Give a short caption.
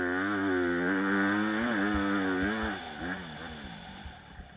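Honda CRF250 four-stroke single-cylinder motocross engine heard from an onboard camera, revving hard and backing off in turn as the bike is ridden around a dirt track: three loud stretches of wavering, rising and falling revs with quieter off-throttle lulls between, over short knocks.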